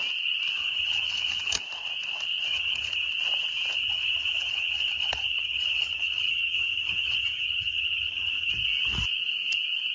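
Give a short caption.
A dense chorus of spring peepers: a continuous, loud, high-pitched wall of overlapping peeps.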